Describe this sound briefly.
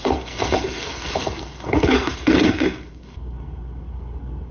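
Frozen banana pieces and frozen coconut milk cubes being dropped into a plastic food processor bowl: a handful of hard clunks and knocks.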